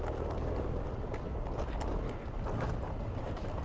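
Yamaha Mio Aerox scooter riding over a rough dirt and gravel road: wind rushing over the camera microphone with the engine humming underneath, and scattered sharp clicks and rattles from the bumpy surface.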